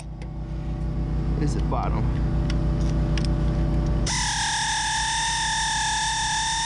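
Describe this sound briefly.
Air ratchet with a 7 mm hex bit backing out the brake caliper bolts. It runs in four bursts of steady whine.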